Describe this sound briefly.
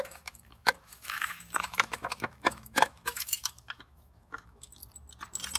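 Clicking, rattling and metallic jingling as the removable side panel of a Honda motorcycle is worked back onto its clips, with keys by the panel jangling; many short sharp strikes with brief pauses.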